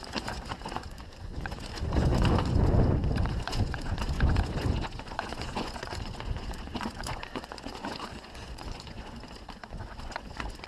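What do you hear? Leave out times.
Canyon Strive enduro mountain bike descending a rough, rocky trail: tyres rolling over dirt and stones, with the bike's chain and frame rattling in many sharp knocks.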